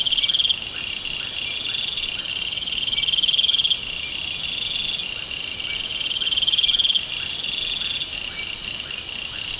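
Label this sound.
cricket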